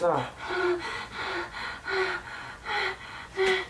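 A woman gasping over and over, short breathy voiced gasps about one every 0.7 s, opening with a falling whimper. The distress is feigned: she is acting out sleep paralysis.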